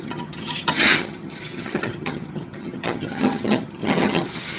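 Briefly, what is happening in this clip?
A bricklayer's hand work at a brick wall.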